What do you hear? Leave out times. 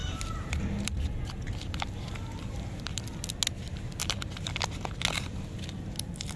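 Crinkling and crackling of a lollipop wrapper and its inner paper being peeled off by hand, with scattered sharp clicks.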